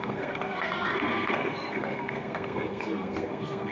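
Several voices of Australian rules football players calling and shouting to each other on the field, with a few sharp knocks, the loudest about one and a half seconds in, over a steady low hum.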